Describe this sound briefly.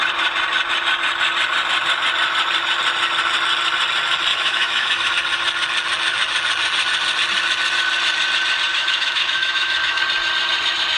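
HO scale model freight train rolling on the layout track: a steady, fast rattle of wheels and cars on the rails, with a thin motor whine that rises slowly in pitch.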